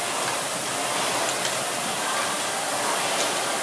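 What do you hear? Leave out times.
Two air-resistance rowing machines being rowed hard, their flywheel fans giving a steady rushing air noise.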